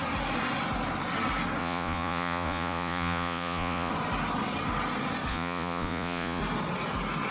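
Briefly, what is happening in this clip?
Propane weed-burner torches running with a steady rushing hiss, preheating a cast iron brake drum and mild steel plate to 500–750 °F for welding.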